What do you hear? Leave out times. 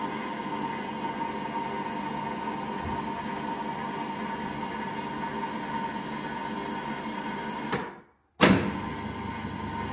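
Two-post car hoist's electric lift motor and drive running steadily as the arms are raised, a constant mechanical hum.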